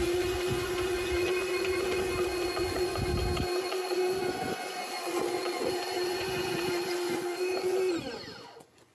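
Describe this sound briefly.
Battery-powered motor spinning the round bristle brush roller of a homemade boot cleaner, with scrubbing as a boot sole is rubbed against the brush.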